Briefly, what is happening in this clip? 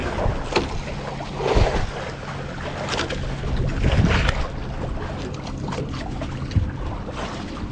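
Fishing boat's engine running steadily with a low hum, with wind buffeting the microphone and occasional light knocks.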